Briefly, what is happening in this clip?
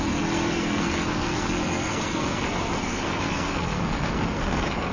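Honda CB100 motorcycle engine running while riding.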